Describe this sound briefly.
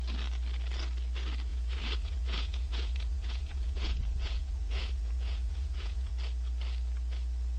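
Gorebap whale-shaped snack crackers being chewed: irregular crisp crunches, heavier in a few clusters, over a steady low hum.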